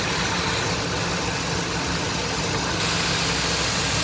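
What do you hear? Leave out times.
2003 Ford F-150 FX4's V8 engine idling steadily with the hood open.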